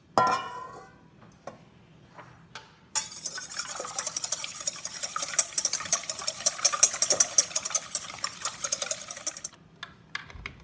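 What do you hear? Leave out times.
A sharp knock.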